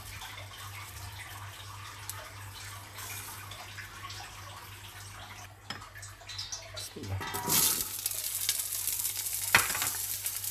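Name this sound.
frying pan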